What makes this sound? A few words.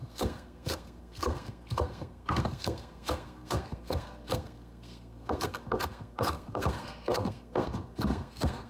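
knife chopping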